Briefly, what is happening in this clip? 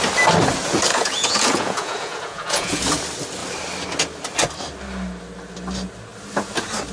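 Knocks and clatter as someone gets into a small Japanese kei pickup truck.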